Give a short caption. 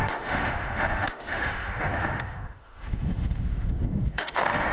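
Shotgun shots at flushing quail.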